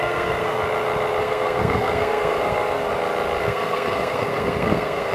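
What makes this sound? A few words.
warning siren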